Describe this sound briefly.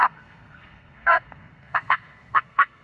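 Turkey yelping.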